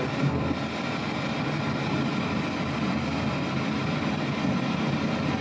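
Radio static from a radio scanning rapidly backwards through the FM band: a steady, flickering hiss with no clear voice.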